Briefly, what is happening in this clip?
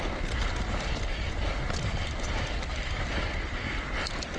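Riding an electric mountain bike: steady wind rumble on the microphone over the noise of the tyres rolling on a gravel track, with a few sharp clicks and rattles from the bike.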